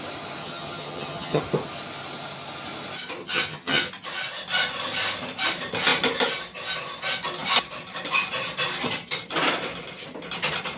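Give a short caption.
Spray gun hissing steadily as it sprays paint onto a sewing-machine head, with scattered knocks and clinks.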